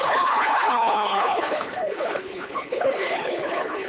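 Several children's voices chattering and talking over one another, with no clear words.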